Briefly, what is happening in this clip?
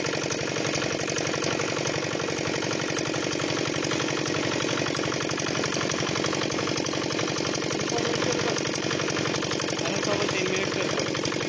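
An engine running steadily at an even speed, with a fast regular beat.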